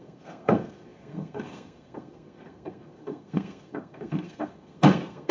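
Light clicks and clacks of brass .223 Remington cartridge cases and metal press fittings being handled and set down on a reloading press, a string of short knocks with the two sharpest near the end.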